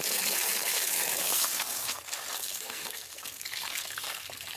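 Water draining out through a woven cane basket of washed tiny fish as it is lifted from the wash pot: a sudden heavy rush of water that tapers over a few seconds to a trickle.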